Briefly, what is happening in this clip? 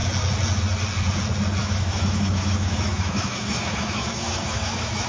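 Clockwork motor of a wind-up walking chicken toy whirring steadily as the toy walks.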